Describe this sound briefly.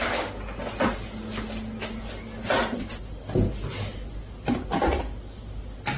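A broom sweeping over ceramic floor tiles: bristles brushing, with scattered knocks of the broom head and a plastic dustpan against the floor.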